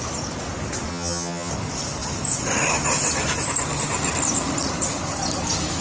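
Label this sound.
mongoose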